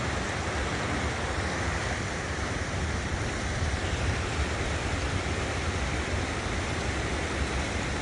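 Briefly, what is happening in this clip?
Steady rush of flowing river water.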